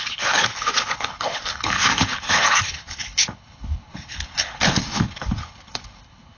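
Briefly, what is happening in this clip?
Packaging of a smartphone box being torn open and handled: tearing and rustling that come and go, with a few sharp knocks.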